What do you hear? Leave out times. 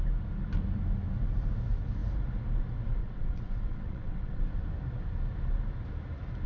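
2023 Kia Sorento hybrid on the move: a steady low rumble of road and tyre noise with a faint running hum, broken by a few light clicks.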